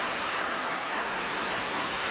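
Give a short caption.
Ice hockey skate blades scraping and carving across the rink ice in a steady hiss from several skaters, with a few faint clacks of sticks and puck.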